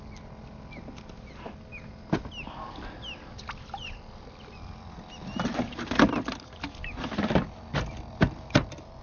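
Irregular knocks and clunks on a kayak as live bait and tackle are handled. They are bunched from about five seconds in, several of them sharp and loud.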